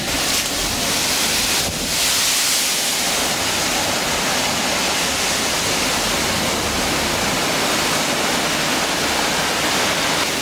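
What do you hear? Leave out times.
Loud, continuous rush of storm surf breaking and surging against harbour and sea walls, with seawater pouring over a sea wall and wind buffeting the microphone. The mix shifts abruptly a few times.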